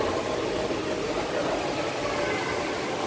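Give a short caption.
Steady, even hiss of an aquarium hall's background noise, with faint distant voices now and then.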